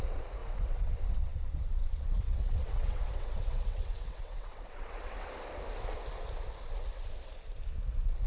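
Small sea waves washing against the shore, swelling and easing, with wind rumbling on the microphone.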